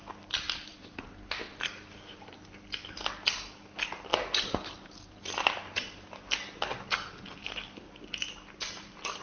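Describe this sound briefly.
Two people chewing and biting into masala-fried chicken legs close to lapel microphones: a stream of irregular smacking, crunching mouth sounds, with a faint steady hum underneath.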